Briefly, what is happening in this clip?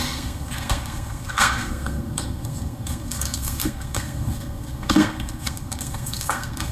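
Trading cards and their clear plastic packaging being handled while a pack is opened.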